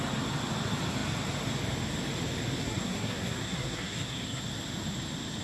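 Steady outdoor ambience: a constant low rumble under an even hiss, with a thin steady high tone above it and no distinct events.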